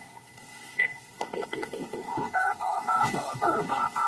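Touch-tone phone keypad beeping as a phone number is dialed: a quick run of about ten dual-tone beeps, four or five a second, starting about halfway through. Two single short beeps come before it, about a second apart.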